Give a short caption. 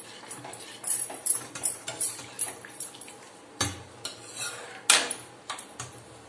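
Slotted steel ladle stirring a besan-and-buttermilk kadhi mixture in a metal kadhai, with irregular clinks and scrapes of metal on metal.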